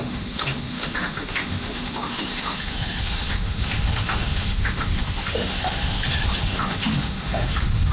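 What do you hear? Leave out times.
Wind rumbling on the microphone in an open aluminium dinghy.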